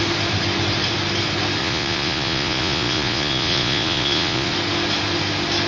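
U-bend pipe annealing machine running steadily while it heats a carbon-steel U-bend pipe, giving a constant electrical hum under an even hiss.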